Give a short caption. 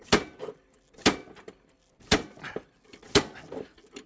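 Slide hammer slammed repeatedly against its stop, a sharp metallic clank with each stroke, pulling on a seized blade hub stuck on a 2003 Honda HRR216 lawnmower's crankshaft.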